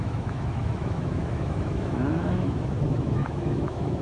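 A steady low rumble of background noise, with a faint voice briefly heard a couple of times.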